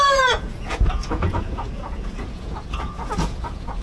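The end of a rooster's crow: a long held call that drops away and stops about half a second in. After it come only faint scattered clicks and knocks.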